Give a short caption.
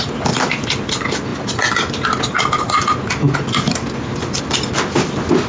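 Chopsticks and tableware clicking and knocking lightly against plates, with faint chewing, during a dumpling meal at a table.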